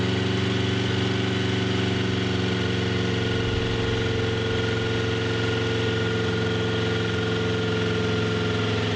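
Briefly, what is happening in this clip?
W.W. "Cockeyed" Brown's supercharged 160-cubic-inch straight-eight racing engine idling steadily through a short open exhaust pipe, freshly restored and on its first run in decades.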